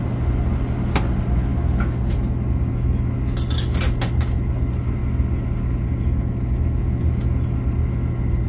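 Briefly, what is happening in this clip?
Quarters dropped one after another into a coin pusher arcade machine, clinking against metal and other coins in scattered clinks.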